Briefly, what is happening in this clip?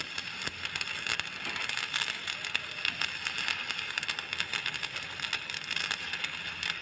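Stick (shielded metal arc) welding on steel: the electrode's arc crackles and sizzles steadily.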